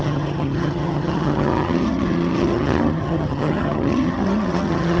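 Motocross dirt bike engine heard on board from the rider's helmet, running steadily at first, then revving up and down several times as the throttle is worked, and settling to a steady pitch near the end.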